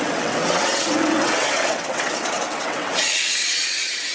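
Off-road race SUV's engine revving as it drives up the finish-line podium ramp, its pitch rising and falling in the first couple of seconds. About three seconds in, the engine sound gives way abruptly to a steady hiss.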